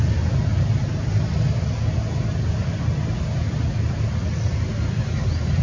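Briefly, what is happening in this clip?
A steady low rumble of background noise, with a fainter hiss above it.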